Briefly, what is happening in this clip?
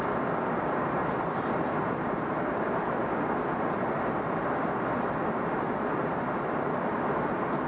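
Steady rushing cabin noise of an Airbus A340-300 in cruise flight, heard from inside the passenger cabin: airflow and engine noise holding an even level.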